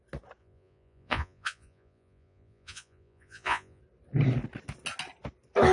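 Small objects being handled: scattered sharp clicks and taps. A longer rustle comes about four seconds in, and a louder burst near the end.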